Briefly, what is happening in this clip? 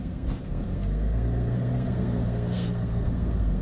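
Low rumble of a moving car, heard from inside: tyre and road noise with engine hum.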